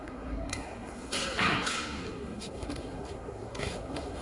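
Short clicks and knocks of the Wharfedale Diamond 9.1 bookshelf speaker's woofer being handled and worked loose from its cabinet. There is a louder scrape about one and a half seconds in.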